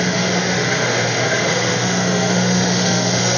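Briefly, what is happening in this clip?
A boat engine running steadily with a deep, even hum, under a constant hiss of wind and water.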